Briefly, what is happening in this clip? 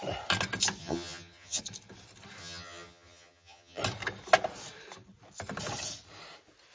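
Hand tools working a PEX-A pipe: clicking, rubbing and scraping from a manual PEX-A expansion tool being worked on a pipe end for an expansion fitting. It comes in irregular bursts with short quiet gaps and a few sharp clicks.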